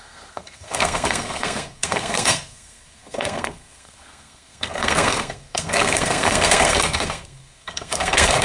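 Tracks of a 1/50 NZG Komatsu PC4000 diecast model excavator clattering across a smooth tabletop as the model is pushed back and forth, in four bursts of rapid clicking. The tracks drag rather than roll freely because the table gives them too little grip.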